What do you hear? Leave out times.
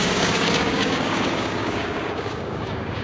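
FG-1D Corsairs' Pratt & Whitney R-2800 radial engines and propellers droning in a fly-by, the engine note sliding up and down in pitch as the planes pass.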